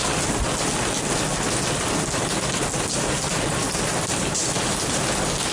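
Steady rain falling, an even hiss with scattered droplet ticks, cutting in suddenly just after the voice ends.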